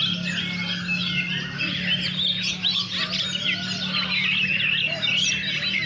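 Dense chorus of caged songbirds chirping and whistling over one another, with a steady low hum underneath.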